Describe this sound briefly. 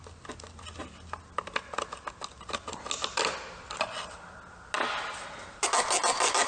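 Rusty metal spacers and old leather handle washers clicking and scraping against each other and the steel tang as they are worked off by hand.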